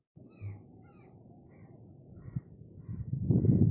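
Crows cawing repeatedly in a string of short calls about twice a second, over a steady high hiss. Near the end a louder low rumbling noise takes over.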